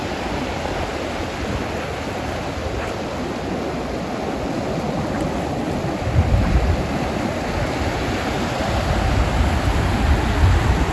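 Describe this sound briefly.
Ocean surf washing up the beach, a steady rushing, with low gusts of wind on the microphone now and then.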